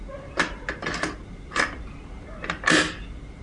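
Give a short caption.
Nakamichi 600II cassette deck's transport keys and cassette door being worked by hand: a string of separate sharp mechanical clicks and clacks as the door is opened and shut again and the play key latches down.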